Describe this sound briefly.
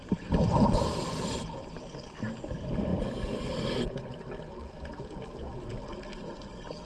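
Underwater scuba sound.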